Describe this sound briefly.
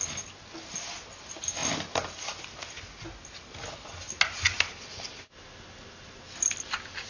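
Kitten clawing and chewing at a corrugated cardboard scratcher.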